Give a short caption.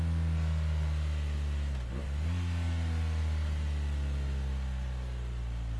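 BMW R 1250 RT's 1254 cc boxer twin on its standard exhaust, accelerating hard through the gears.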